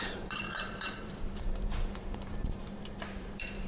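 Metal spoon stirring sliced apples in a ceramic pie dish, with scattered small clinks and scrapes of the spoon against the dish.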